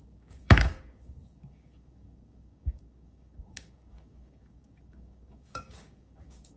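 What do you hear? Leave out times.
Microwave oven used to melt chocolate in short rounds.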